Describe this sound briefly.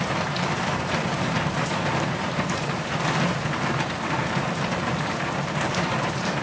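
Heavy monsoon rain pouring down steadily.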